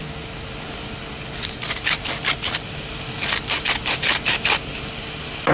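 Wooden pepper mill being twisted over a saucepan: two runs of short grinding rasps, then a single sharp knock near the end.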